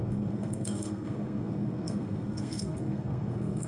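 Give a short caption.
Plastic pony beads clicking against each other and the cord rasping as beads are slid along a plastic lacing cord by hand.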